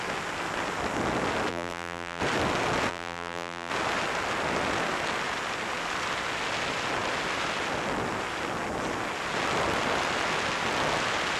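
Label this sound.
wind noise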